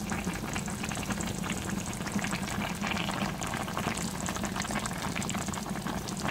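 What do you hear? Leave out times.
Chicken, potato and green pea stew simmering in a pan on low heat, with faint, steady bubbling.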